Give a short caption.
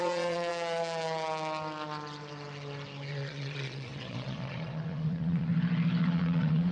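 Modified Pitts biplane's piston engine and propeller during an aerobatic routine.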